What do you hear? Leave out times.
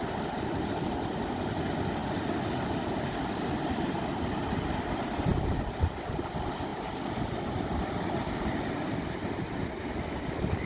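Ocean surf breaking and washing up the beach.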